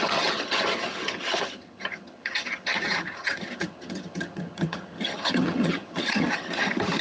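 A sheet of paper rustling and crinkling in irregular scratchy strokes as hands press and crease it against painted wooden framing to shape a template. There is a sharp tap just after the start.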